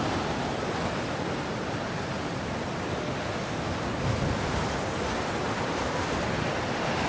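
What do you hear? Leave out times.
A steady, even rushing noise with no distinct events, growing slightly louder.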